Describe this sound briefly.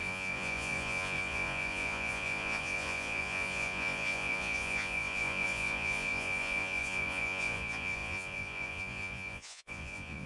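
Heavy rain pouring down on trees and foliage.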